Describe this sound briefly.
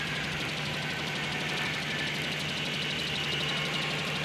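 Engine of a flatbed boom truck running steadily as its hydraulic knuckle-boom crane lifts a pallet of shingles onto a roof, with a faint whine that slowly rises and falls.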